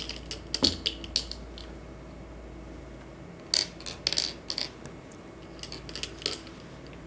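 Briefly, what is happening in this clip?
Go stones clicking and clattering on a wooden board as they are picked up, slid and set down by hand in an irregular run of sharp clicks and quick little clusters.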